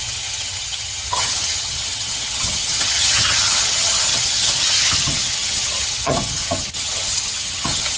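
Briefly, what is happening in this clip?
Chopped onions sizzling in hot palm oil in a frying pan, stirred with a wooden spoon.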